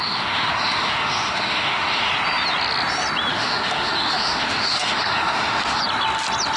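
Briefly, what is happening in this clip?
Small wild birds chirping and twittering, many short calls over a steady outdoor background noise.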